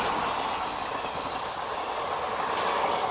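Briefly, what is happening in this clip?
An Indian Railways express passing close by at speed.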